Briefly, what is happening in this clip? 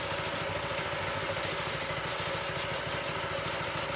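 Predator 212cc single-cylinder four-stroke engine being pull-started with the choke on.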